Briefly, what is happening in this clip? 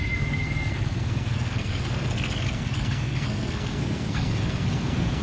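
Road traffic: vehicle engines running and passing close by over a steady low rumble.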